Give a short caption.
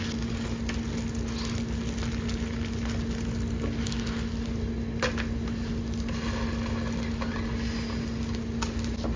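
Chapati cooking in a frying pan, sizzling lightly under a steady low hum.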